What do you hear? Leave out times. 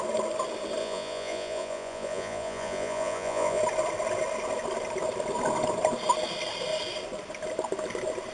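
Scuba breathing through a regulator heard underwater: recurring hissy breaths and gurgling rushes of exhaled bubbles, over a steady hum.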